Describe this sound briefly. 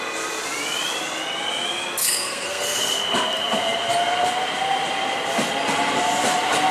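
Electric train passing close: a JR rapid-service electric multiple unit running by on the JR Kobe Line.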